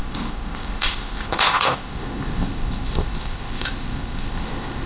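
Small beads and beading tools clicking and clinking as they are handled: a few sharp clicks, then a single brief ringing clink.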